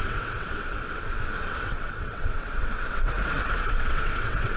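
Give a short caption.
Whitewater rapid rushing and splashing around a kayak, a steady loud wash with a few heavy low thumps.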